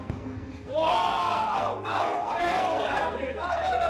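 Several men shouting and whooping together, loud, starting about a second in, as a point is won in a game of soccer tennis.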